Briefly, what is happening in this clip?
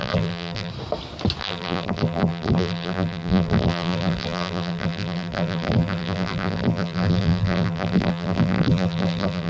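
Screwdriver clicking and scraping against screws in a plastic car-door armrest as the screws are worked out, in many short clicks and knocks.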